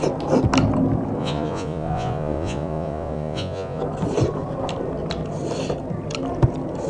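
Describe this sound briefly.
Close-miked eating sounds of rice and fish curry eaten by hand: chewing with many irregular mouth clicks and lip smacks, and fingers mixing rice on plastic plates.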